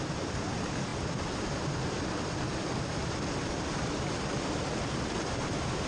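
Small river waterfall rushing steadily as water spills over a low rocky ledge.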